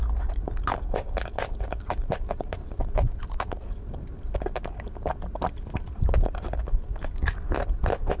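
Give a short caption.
A person biting and chewing chunks of dry clay dipped in wet clay paste, close to the microphone: a dense, irregular run of sharp crunches and cracks.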